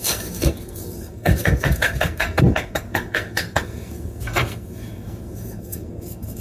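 Stainless steel coffee-grinder cup being knocked against the rim of a metal mesh strainer to empty out citrus powder: a couple of single clicks, then a quick run of about five or six metal taps a second, with one more tap afterwards.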